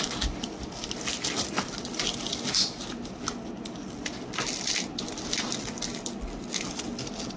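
Handling noise from a Snakestaff Systems ETQ tourniquet: its strap and hook-and-loop rustling and scraping, with light clicks of the polymer windlass and clip. One sharper click comes about three seconds in.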